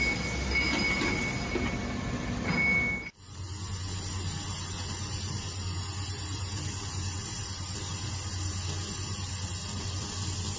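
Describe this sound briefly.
Automatic laser seam welding machine running a weld: a steady hiss with a low hum underneath.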